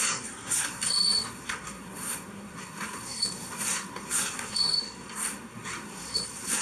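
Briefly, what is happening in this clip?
A cleaning rod and jag being worked back and forth through a rifle bore in repeated quick strokes, with short high squeaks on some strokes.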